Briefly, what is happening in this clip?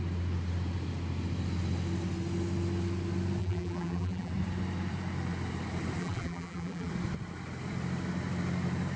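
Heavy diesel engines of earthmoving equipment, an excavator and a loaded six-wheel dump truck, running steadily with a deep, even drone.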